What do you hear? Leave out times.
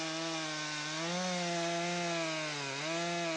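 Two-stroke gas chainsaw cutting through a firewood log, the engine held at a steady pitch under load.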